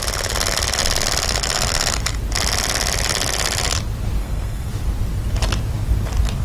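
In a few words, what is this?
toy mouse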